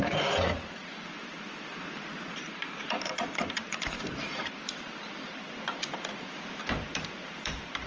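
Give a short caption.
Konica Minolta 1070 fuser unit being handled and split apart.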